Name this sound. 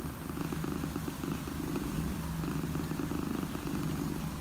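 cat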